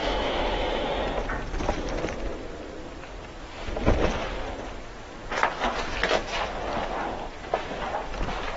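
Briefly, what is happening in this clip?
Footsteps crunching and shuffling over debris on the floor of a derelict building, with scattered sharp clicks and knocks and faint, indistinct voices.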